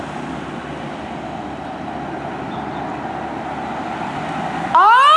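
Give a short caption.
Road and vehicle noise.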